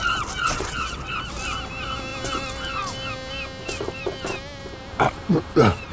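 Seagull calling: a fast run of short yelping notes, about three a second, that fades out about three seconds in. A steady tone sounds beneath it through the middle.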